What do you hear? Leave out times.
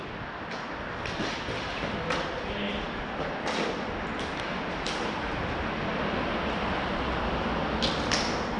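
Hockey sticks clacking and striking a ball on plastic sport-court tiles during play, as many sharp clicks and taps at irregular intervals over a steady rushing background.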